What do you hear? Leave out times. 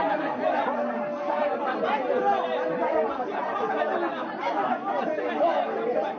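A group of children praying aloud all at once, many overlapping voices making a dense, continuous din, with some drawn-out tones among them.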